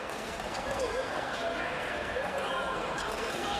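Indistinct chatter of many voices filling a sports hall, with a few light clicks of table tennis balls.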